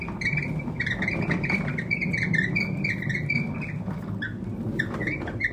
Squeaky mop bucket
wheels, Squeaky, plastic, bucket